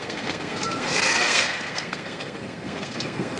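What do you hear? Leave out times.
Off-road motorcycle engine running hard under load as the bike climbs a steep dirt hill.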